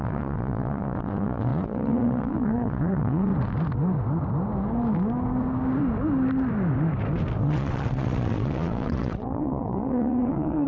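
Race stand-up jet ski powered by a Kawasaki SX-R 160 four-cylinder four-stroke engine, running flat out with its engine note swooping up and down quickly, over a steady rush of water and spray. A brighter hiss of spray comes from about seven and a half to nine and a half seconds in.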